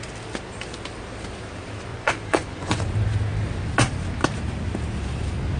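Hands slapping and pressing handfuls of wet mud onto a log wall: five short, sharp slaps spread between about two and four and a half seconds in, the loudest about four seconds in.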